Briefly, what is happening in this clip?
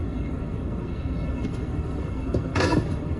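Kitchen handling noise over a low steady hum.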